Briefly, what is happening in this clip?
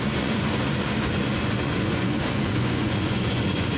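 Steady engine drone and road noise inside a moving car's cabin on a highway.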